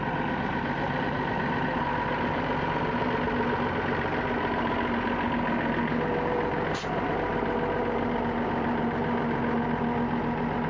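Mercedes-Benz Unimog's diesel engine running steadily at low speed as it drives past, with one short click partway through. Near the end the engine note changes to that of a small red vintage tractor.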